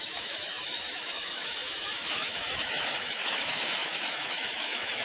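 Garden hose spraying water over a hot, covered lobster bake, a steady hiss of spray and rising steam.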